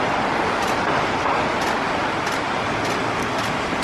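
Steady street ambience: a hum of traffic noise, with a few faint light ticks.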